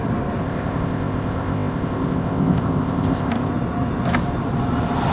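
Road noise of the chase vehicle heard from inside the cab, with a distant tornado warning siren sounding one steady note that fades out for a moment and comes back.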